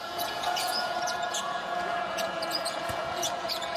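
Basketball dribbled on a hardwood arena court, with short sharp sounds of play over a steady tone in the arena noise.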